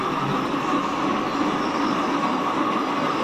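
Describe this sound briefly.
A steady, even machine-like noise, a continuous rumble and hiss without rhythm or breaks.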